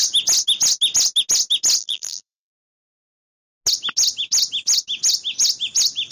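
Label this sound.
tit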